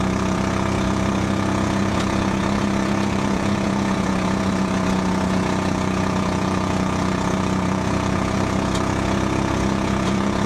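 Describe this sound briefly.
Quarter midget race car's small single-cylinder engine running at a steady high speed, heard from inside the car's cockpit. The pitch holds nearly constant, wavering only slightly through the laps.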